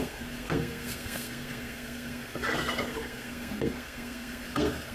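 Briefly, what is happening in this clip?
Off-camera kitchen handling: about five separate knocks and clatters as a microwave door is worked and a cup of warmed milk is taken out. A steady low hum runs under them.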